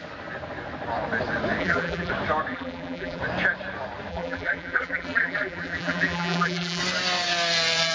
Castle Donington, UK - British Motorcycle Grand Prix 2000
500cc motorcycle race ... part one ... Starkeys ... Donington Park ... the race and all associated crowd noise etc ... Sony ECM 959 one point stereo mic to Sony Minidisk ...
Derby, UK, 9 July 2000, 13:00